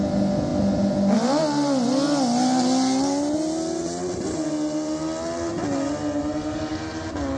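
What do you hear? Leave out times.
Two sport motorcycles at a drag-race start line: engines idling with a deep rumble.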